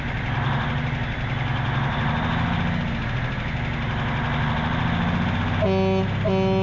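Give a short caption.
A 1988 Kenworth K100E's Cummins Big Cam IV 400 inline-six diesel running steadily.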